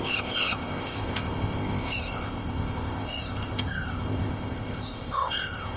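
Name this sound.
gull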